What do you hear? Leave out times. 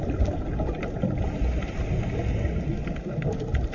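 Muffled underwater rumble and bubbling heard through a waterproof camera housing while scuba divers breathe, their exhaled bubbles rising.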